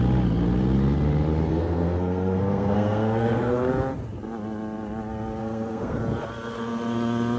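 Motorcycle engine pulling hard, its pitch climbing steadily for about four seconds. It drops sharply at a gear change, then pulls again more steadily.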